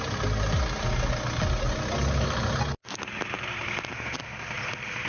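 A compact farm tractor's engine runs hard while the tractor is stuck in a muddy canal, its revs rising and falling. About three seconds in, the engine sound cuts off abruptly and a quieter, noisier background takes over.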